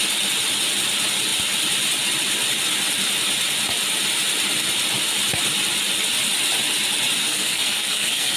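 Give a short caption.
Sawmill log band saw running steadily with a high whine and hiss, with a few sharp knocks from the log carriage now and then.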